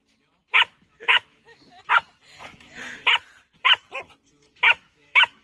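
A Samoyed and a Labrador retriever play-fighting mouth to mouth, with about nine short, sharp barks starting about half a second in.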